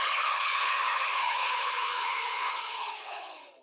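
A group of children cheering and shouting together in one long held cheer that starts abruptly, sags slightly in pitch and fades out near the end.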